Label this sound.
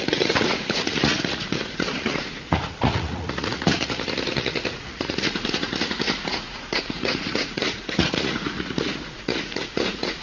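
gunfire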